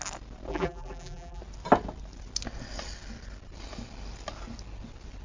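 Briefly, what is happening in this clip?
Close-miked eating sounds.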